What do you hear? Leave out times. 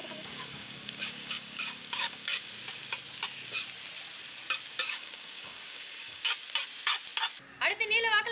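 Chopped onions sizzling in hot oil with ginger and garlic in a large heavy pan, stirred with a steel spatula.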